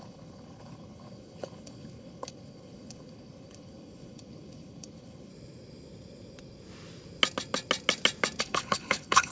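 Steady low rushing noise, then a quick run of sharp clinks and taps for about three seconds, roughly ten a second, with two louder clinks near the end.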